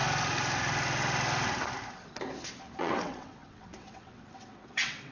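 A 50cc scooter engine running steadily, cutting out about one and a half seconds in; then a few scattered knocks and clatters, the loudest a thump about two and a half seconds in.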